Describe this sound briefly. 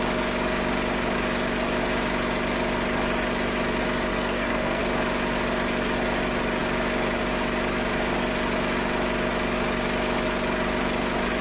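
A small motor running steadily, a constant hum with a few fixed tones over an even hiss, never changing.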